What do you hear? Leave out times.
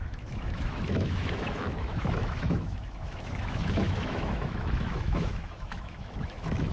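Water rushing past the hull of a rowing shell under way.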